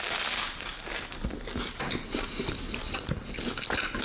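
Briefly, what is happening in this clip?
Close-up eating of a bratwurst in a crusty Kaiser roll: chewing with a run of small crunches and sharp mouth clicks.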